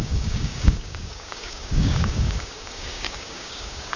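Footsteps on a wood-chip garden path with rustling, and low rumbles of wind on the microphone, with a sharp click about a second in.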